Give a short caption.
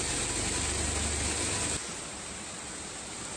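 Hot-spring water pouring over rocks and from a wooden chute into a pool, a steady rushing noise. It is louder.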